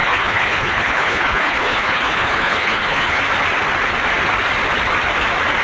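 Sustained applause from a large crowd, a steady dense clapping without letup.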